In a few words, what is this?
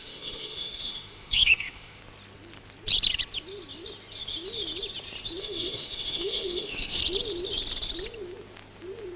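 songbird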